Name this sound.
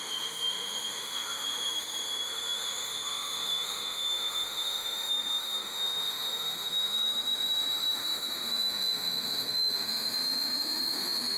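turbine engine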